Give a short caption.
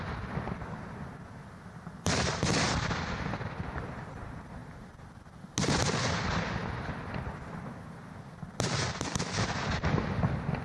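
Aerial firework shells bursting in a steady sequence.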